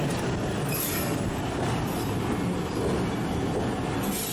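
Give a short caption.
Jaffar Express passenger coach running on the track, heard from its open doorway: a steady, loud running noise of the wheels on the rails.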